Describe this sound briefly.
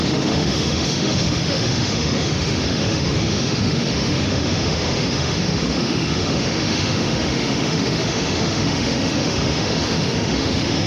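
Freight train of tank wagons passing close by at speed, its wheels rumbling steadily and loudly on the rails.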